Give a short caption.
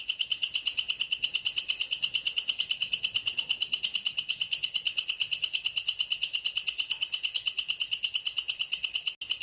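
Katydid (walang kerik, a bush cricket) singing a continuous, high-pitched, rapidly pulsing trill, broken by three very short pauses.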